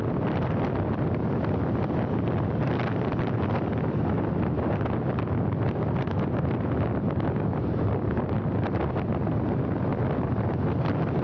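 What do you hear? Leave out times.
Steady wind rush over the microphone of a moving car, with the car's road and tyre noise underneath.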